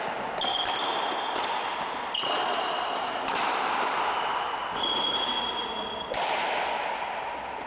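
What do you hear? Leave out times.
Badminton rally.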